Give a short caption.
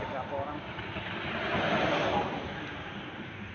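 Highway traffic passing close by on a toll road.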